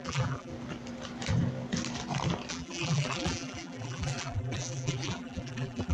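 Paper rustling and crinkling as a notebook is handled and leafed through, with scattered light clicks and knocks, over a faint steady hum.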